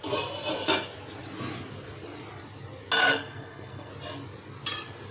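Glass pan lid with a steel rim being lifted off a steel kadai and set down: a scrape ending in a clack about a second in, a ringing clink about three seconds in, and a short tap near the end.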